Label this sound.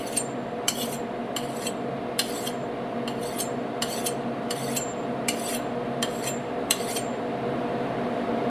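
honing steel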